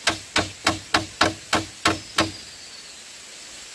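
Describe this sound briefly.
Scattered light knocks and taps on bamboo.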